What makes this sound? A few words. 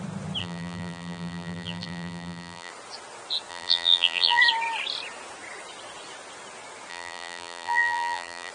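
bird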